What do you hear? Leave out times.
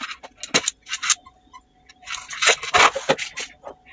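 Irregular clicks, taps and knocks of a screwdriver and small screws handled on a Samsung soundbar's plastic casing as it is taken apart.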